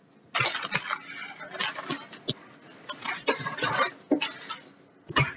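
Irregular light knocks and clicks, about a dozen over five seconds: someone moving about a kitchen and handling things close to the recording device.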